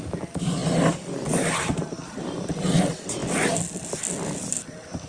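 Scribbling on paper with a drawing tool on the table right beside the phone: scratchy back-and-forth coloring strokes, about one stroke a second, with a low rumble carried through the tabletop.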